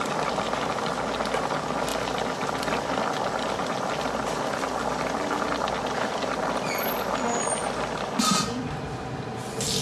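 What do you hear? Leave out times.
Pochero stew of beef and vegetables simmering in a stone-coated wok, bubbling and crackling steadily.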